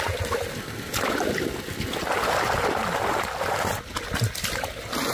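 Water splashing and sloshing, with one sharp, loud splash about a second in.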